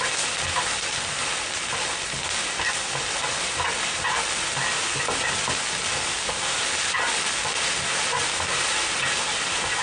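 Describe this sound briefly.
Hita-style yakisoba noodles, bean sprouts and garlic chives sizzling steadily in a frying pan as they are stir-fried with wooden chopsticks, the noodles frying until crisp.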